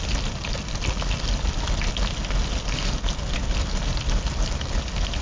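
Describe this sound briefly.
Breaded monkeyface prickleback pieces frying in hot oil in a pan: a steady sizzle with dense small crackles over a low rumble.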